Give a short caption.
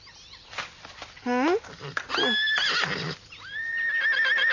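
Horse neighing.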